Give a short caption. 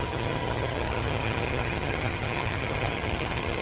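John Deere 2210 compact tractor's three-cylinder diesel running steadily with the PTO engaged, driving the front-mount snowblower as it throws snow, heard from inside the cab.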